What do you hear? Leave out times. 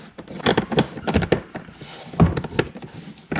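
Hands fitting a small plastic trim piece into a C7 Corvette's interior trim panel: a run of quick plastic clicks, rubbing and handling noises.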